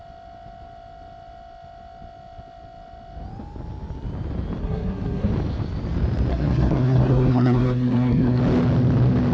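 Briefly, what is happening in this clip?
Radio-controlled model sailplane's nose motor and propeller heard from on board.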